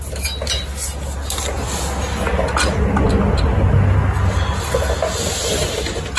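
Steel bracket being shifted against a steel vehicle frame rail: light metallic clinks and scraping, with a sharper clank near the end.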